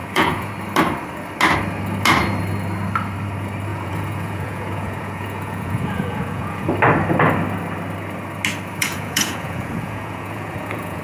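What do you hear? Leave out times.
A series of sharp knocks, like hammer blows on wood.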